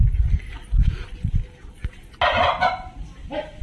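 Domestic turkey tom gobbling: one loud rattling gobble about two and a half seconds in, then a shorter call a moment later. Low bumps on the microphone in the first second and a half.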